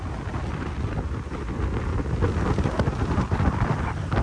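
Wind buffeting the phone's microphone over the low rumble of a vehicle on the move, a loud, dense, unbroken roar.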